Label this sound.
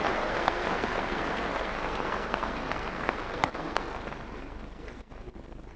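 crowd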